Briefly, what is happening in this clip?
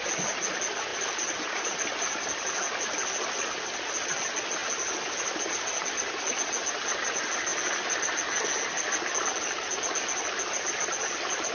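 Small stream running over rocks: a steady rush and trickle of water.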